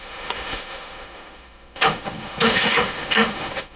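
A mailbox handled: the letter goes in quietly, then a few sharp clacks about halfway through as the lid is shut and the flag is flipped up.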